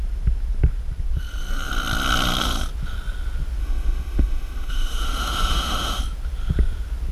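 A man snoring in his sleep: two long snores about three and a half seconds apart.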